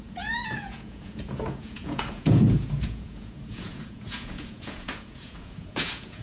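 A domestic cat meows once, a short call that rises and falls in pitch. About two seconds later comes a heavy thump, the loudest sound, then scattered light taps and clicks.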